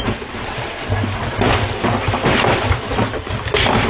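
Paper wrapping and cardboard rustling in several short bursts as a box is unpacked by hand, with a sharper crackle near the end.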